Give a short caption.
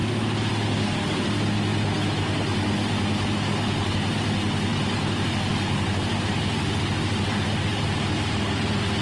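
Triple 557-cubic-inch big-block Chevrolet V8 engines of a 42-foot Fountain powerboat running steadily at speed, with a constant rush of wind and churning wake water.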